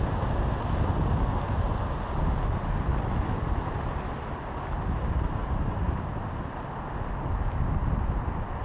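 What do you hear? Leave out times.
Wind buffeting the microphone of a camera on a climbing balloon payload.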